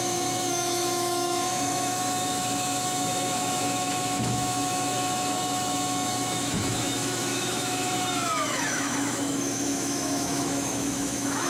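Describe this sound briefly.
1987 Okuma LB15 CNC lathe running smoothly under power, its spindle drive whining with several steady tones.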